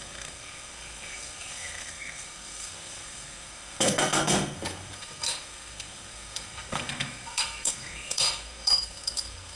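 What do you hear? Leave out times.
Metal parts of a JD-4 oil diffusion pump clinking and clattering as it is handled and taken apart by hand: scattered sharp clinks.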